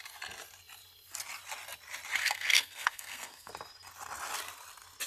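Metal baking tray scraping and knocking against the mouth and floor of a clay dome oven as it is pushed in and shifted, in irregular scrapes with a few sharp clicks.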